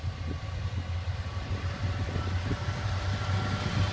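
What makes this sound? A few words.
freight train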